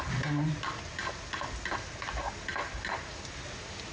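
Sharp clicks and taps, about three a second, as chopped garlic is scraped and knocked out of a ceramic bowl with a spatula into a pan of hot oil. A light sizzle of the oil runs underneath.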